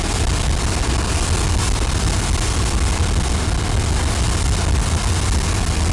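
Loud, steady, deep roar of propane burning as two jet flames from a propane tank, one shooting straight up and one sideways, running without a break.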